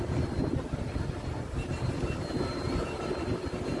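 Moving bus heard from inside the cabin: a steady, low rumble of engine and road noise.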